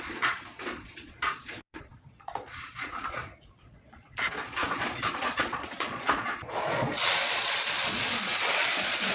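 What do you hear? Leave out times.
A knife chopping tomato on a cutting board, a run of light irregular taps.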